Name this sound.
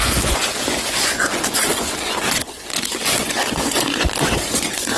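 leaves tearing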